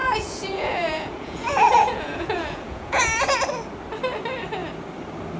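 A toddler's high-pitched vocalizing: a string of short squeals and babbling sounds whose pitch slides up and down, with brief pauses between them.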